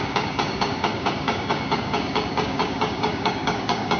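Excavator-mounted hammer (rock breaker) pounding compacted glacial till in a rapid, even rhythm of about six blows a second, over the excavator's engine running.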